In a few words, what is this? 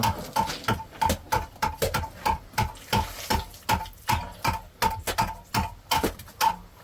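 hand tool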